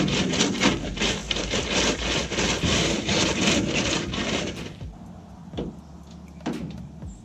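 Rapid, rough scraping of wood being rubbed, in quick repeated strokes; it stops about four and a half seconds in, followed by two light knocks.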